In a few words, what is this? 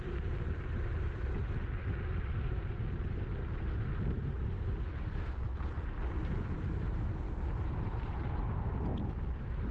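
electric scooter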